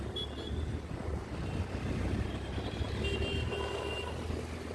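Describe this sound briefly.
City road traffic heard from the back of a moving motorbike: a low engine and road rumble, with vehicle horns tooting several times.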